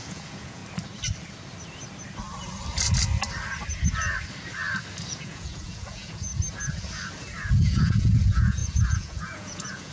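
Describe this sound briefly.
A flock of vultures squabbling at a carcass.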